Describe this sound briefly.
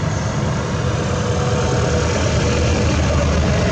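Steady low rumble of motor traffic, engines running nearby without rising or falling.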